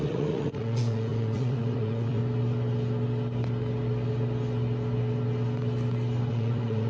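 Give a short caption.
Samsung microwave oven running.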